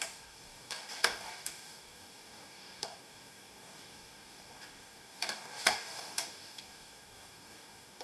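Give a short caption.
Irregular sharp clicks and taps of a cleaning rod and brush being worked through the barrel of a Hatsan AT-P1 PCP air pistol and knocking against the gun.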